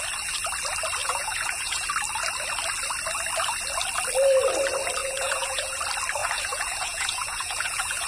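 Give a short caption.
A small stream trickling and bubbling steadily.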